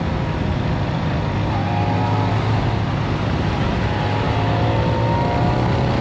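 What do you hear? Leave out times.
Motorcycle engines running at a steady cruise while riding in a group, a low drone under a constant rush of wind and road noise.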